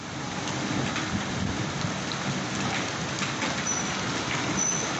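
Heavy downpour of rain and hail on pavement and buildings: a steady dense hiss with scattered sharper taps.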